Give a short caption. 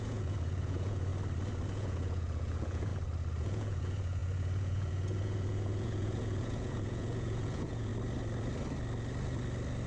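Dual-sport motorcycle engine running steadily under way, mixed with a steady rush of wind noise on the microphone.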